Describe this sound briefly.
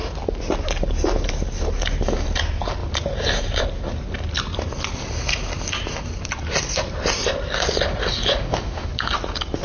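Close-up eating sounds of spicy chatpatey snack mix.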